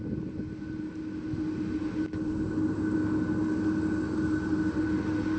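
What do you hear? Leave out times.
Airbus Beluga (A300-600ST) taxiing, its two GE CF6-80C2 turbofan engines running with a steady whine over a low rumble that grows gradually louder.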